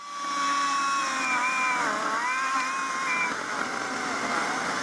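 Echo 58-volt brushless cordless chainsaw cutting into a tree trunk: the electric motor's high whine with the rasp of the chain through the wood. The pitch dips about two seconds in as the chain loads up in the cut, then recovers.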